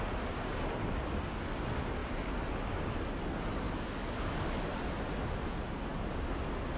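Ocean surf washing in steadily, mixed with wind rumbling on the microphone.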